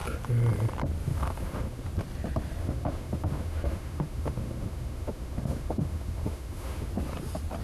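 Cat purring close to the microphone, with scattered light clicks and taps as it noses around in an open box of small items.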